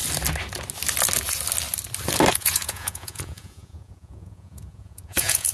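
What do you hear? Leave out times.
Crackling, rustling handling noise from a handheld phone being moved while it films.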